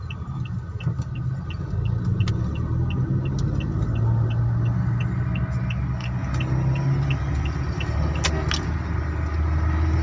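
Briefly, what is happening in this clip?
Car driving in traffic, heard from inside the cabin: a steady low engine and road rumble.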